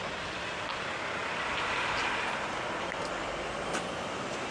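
Class 20 diesel locomotive approaching from a distance, its English Electric engine heard as a faint steady running noise, with a few sharp clicks.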